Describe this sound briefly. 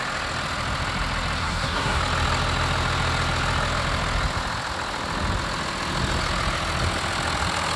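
John Deere 3650 tractor's six-cylinder diesel engine idling steadily.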